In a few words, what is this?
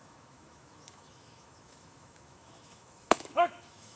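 catcher's mitt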